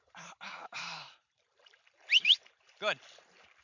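German Shorthaired Pointer puppy splashing with its front legs in shallow pond water, a few quick splashes in the first second and a half. Two short, loud rising chirps follow just past the middle.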